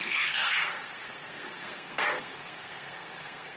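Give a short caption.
Metal spoon stirring and scraping chicken in a karahi of hot ghee with fried onions and ginger-garlic paste, over a sizzle.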